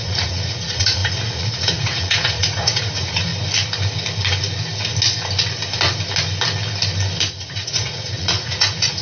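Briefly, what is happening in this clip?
Wood fire crackling in a fireplace: irregular sharp pops and snaps over a steady low rumble.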